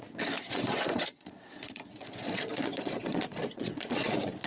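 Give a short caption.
A Land Rover Freelander window regulator, the failed cable type with rusted, snapped cables, rattling and clattering against the door's inner panel as it is worked out of the door. It makes a dense run of short metallic clicks and knocks.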